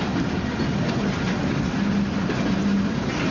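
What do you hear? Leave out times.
Freight train rolling past close by: a steady rumble of wheels and cars, with a continuous clatter of wheels over the rails.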